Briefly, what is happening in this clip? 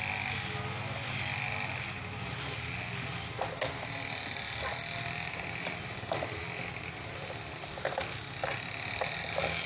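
Scattered light clicks and knocks from an electric fan's motor and plastic rear housing being handled.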